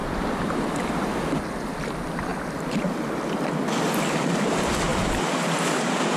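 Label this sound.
water lapping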